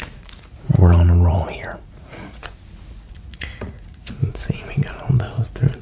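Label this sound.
candy wrapper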